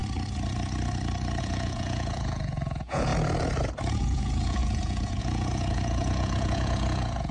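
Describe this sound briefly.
Tiger roaring loudly in long, drawn-out stretches broken by short pauses.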